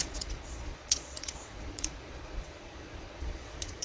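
A handful of faint, scattered clicks and taps from handling makeup brushes with matte blue handles as they are moved and set down.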